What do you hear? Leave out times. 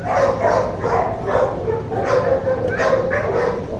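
Dogs barking and yipping over and over in shelter kennels, one short call after another.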